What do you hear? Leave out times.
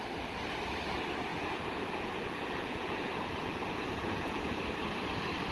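Ocean surf breaking and washing through the shallows: a steady rush of waves that swells and eases slowly.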